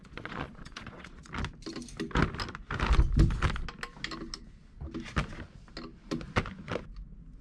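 Irregular clicks and clinks of a steel wrench on a bolt and bracket of a marine diesel engine, with a plastic bag rustling under the hands. Busiest in the middle, thinning out near the end.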